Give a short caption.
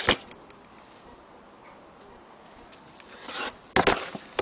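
Antique Singer Model 12K fiddle-base sewing machine being hand-cranked. It runs as a rapid, even clicking that speeds up and grows louder.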